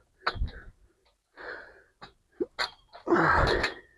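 A couple of light knocks, then about three and a half seconds in a loud, short, half-second burst of a man's breath and voice, sneeze- or grunt-like.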